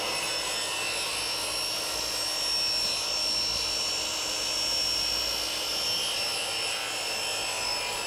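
Mitre saw running at full speed with a steady high whine while its blade cuts down through a black plastic 4-inch dust-hose coupling, splitting it in half.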